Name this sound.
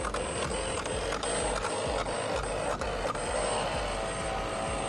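RC boat motor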